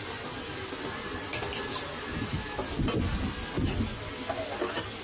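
Glass Pepsi bottle being opened and handled at a table. A few sharp clicks come about a third of the way in, then dull knocks and small glassy clinks.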